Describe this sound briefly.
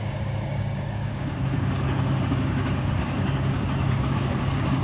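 Bizon Z056 Super combine harvester's SW-400 six-cylinder diesel running steadily under load while harvesting grain, with the threshing machinery working.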